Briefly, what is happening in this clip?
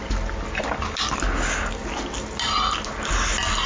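Eating: a metal spoon clinking and scraping against a ceramic plate of rice and stew in irregular sharp clicks, with chewing between mouthfuls.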